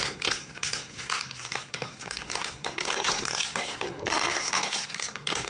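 A dog chewing and crushing an empty plastic water bottle, the thin plastic crackling and crinkling in quick, irregular bursts.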